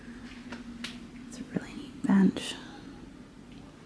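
A few faint light clicks of handling, then a woman says a short, drawn-out "And..." a little past two seconds in, over a quiet room with a low steady hum.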